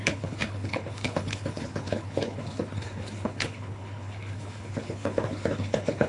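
Pencil tip pressed hard and rubbed in circles on the top of a soda can: faint, quick scratching and ticking, faster near the end. A steady low hum runs underneath.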